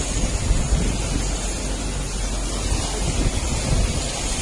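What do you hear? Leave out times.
Steady rushing noise of heavy rain and floodwater.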